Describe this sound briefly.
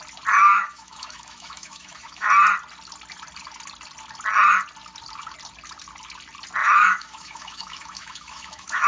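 Male pacman frog giving its breeding call.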